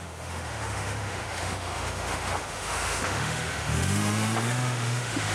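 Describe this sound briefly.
1993 Ford Explorer Sport's 4.0-litre V6 engine pulling at low speed as the 4x4 crawls over rough dirt and rock, its pitch rising and falling with the throttle. It gets louder as it goes.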